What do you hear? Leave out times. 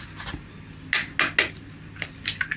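Raw eggs being cracked open one after another with a knife.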